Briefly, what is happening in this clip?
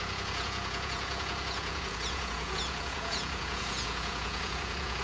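Heavy truck's diesel engine idling steadily, a low even rumble.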